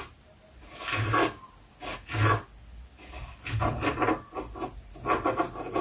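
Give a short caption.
Kitchen knife cutting mango pieces on a plastic chopping board.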